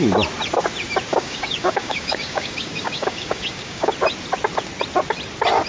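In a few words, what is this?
chicks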